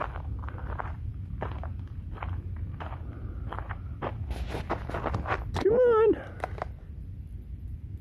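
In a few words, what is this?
footsteps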